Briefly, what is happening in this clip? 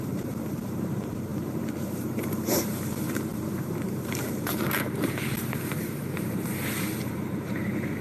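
A vehicle engine idling steadily, a low continuous hum, with scattered clicks and rustles from the phone and clothing being handled close to the microphone.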